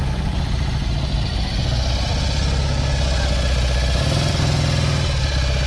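Motorcycle engine running at low speed with a steady pulsing beat, briefly rising in pitch about four seconds in.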